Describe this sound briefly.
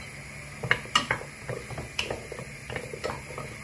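Wooden spatula stirring dark and light soy sauce with garlic in a stainless steel pot, giving irregular clacks and scrapes against the pot's sides and base, over a steady low hum.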